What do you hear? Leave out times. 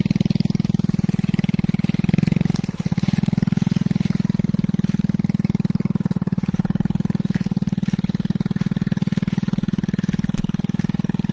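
Small step-through motorcycle engine running steadily under load as it tows a hand-steered plow through the soil.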